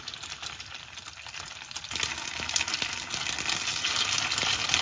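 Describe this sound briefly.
Food sizzling as it fries in oil in a pan.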